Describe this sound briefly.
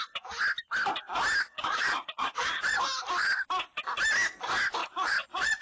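Black-crowned night herons (burung koak) calling, with many short calls in quick succession broken by a few brief pauses.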